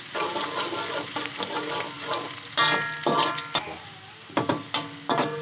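Oil sizzling as chopped aromatics fry golden in an aluminium wok, stirred with a slotted metal spatula. The spatula scrapes and knocks against the wok with several sharp, ringing strokes, mostly in the second half.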